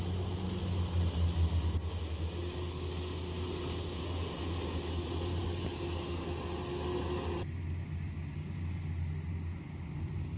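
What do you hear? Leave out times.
Kubota rice combine harvester's diesel engine running under load as the machine harvests through a muddy paddy.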